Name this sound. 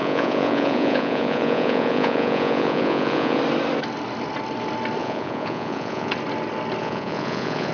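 motor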